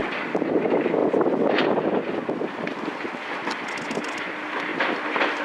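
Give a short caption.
Players' voices calling out across an outdoor football pitch during play, over a steady background haze, with occasional short knocks.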